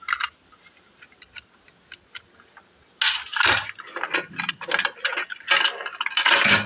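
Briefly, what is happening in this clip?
Plastic parts of a knockoff TrackMaster Douglas toy engine and tender being handled and hooked together.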